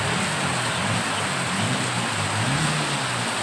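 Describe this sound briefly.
Heavy rain pouring onto a flooded street: a steady hiss of drops hitting the water.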